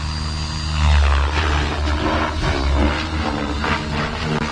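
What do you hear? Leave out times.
Blade Fusion 550 electric R/C helicopter in flight: its brushless motor, main rotor and tail rotor buzz and whir steadily. The rotor note rises and falls in pitch as the helicopter manoeuvres.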